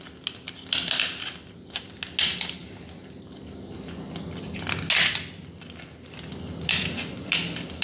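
Raw mud crab being cut apart, its shell and parts giving about seven sharp cracking snips spaced out over several seconds as pieces are trimmed away.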